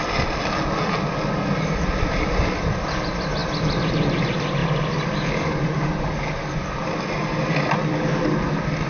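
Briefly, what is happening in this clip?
Worx Landroid robotic lawnmower running as it cuts grass along the lawn edge: a steady, faint whine of its electric blade and drive motors.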